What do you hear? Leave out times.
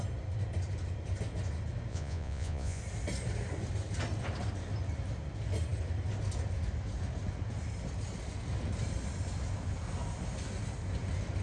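A TasRail freight train rolling past: a steady, loud, low rumble of wheels on the rails.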